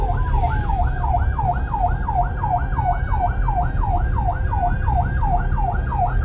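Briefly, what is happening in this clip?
Ambulance siren in a fast yelp, its tone sweeping rapidly up and down without a break, heard from inside the vehicle's cab over the steady rumble of the engine and road.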